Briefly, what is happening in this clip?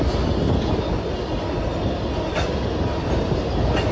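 Freight train tank cars rolling past close by: a steady rumble of steel wheels with rapid clicks over rail joints.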